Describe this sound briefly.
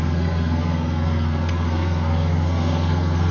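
Fire engine running down the road, heard from inside the cab as a loud, steady low drone.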